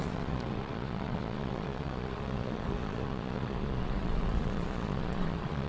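Steady low rumble of room background noise with a low hum, and a few faint ticks of chalk on a blackboard.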